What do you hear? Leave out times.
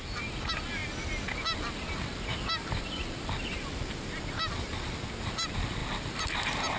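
Repeated honking bird calls, goose-like, many in quick succession.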